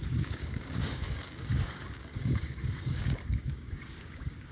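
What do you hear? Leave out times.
Wind buffeting the microphone in low, irregular rumbles.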